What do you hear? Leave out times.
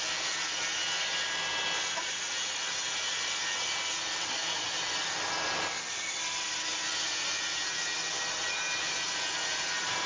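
5-axis CNC router's spindle running with its cutter carving a wooden workpiece: a steady whine over the rasp of the bit in the wood.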